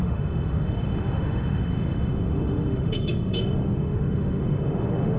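Steady low rumble of a scooter's engine and wind on the move, from the rider's Yamaha NMAX 155. About three seconds in, a horn gives three short beeps in quick succession.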